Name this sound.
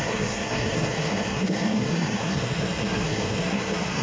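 freight train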